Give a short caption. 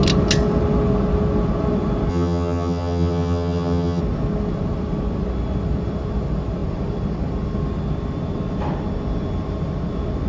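Steady low hum and rumble of an elevator car in motion.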